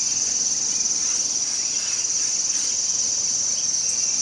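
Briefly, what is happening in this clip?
Steady high-pitched drone of insects chirring in the surrounding forest vegetation.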